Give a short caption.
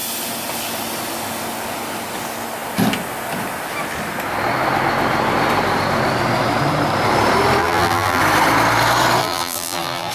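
City bus pulling away from a stop.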